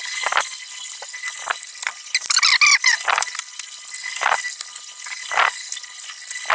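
Cutter blade scraping and prying at the glued silver dust cap of a speaker cone, in short faint scrapes about once a second, with a longer wavering squeak about two and a half seconds in.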